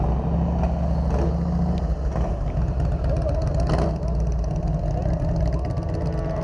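Vehicle engines running at low speed close by, their pitch shifting a few times as the throttle changes, with a brief sharp crack about three and a half seconds in. A lowrider car and a custom cruiser motorcycle are rolling past.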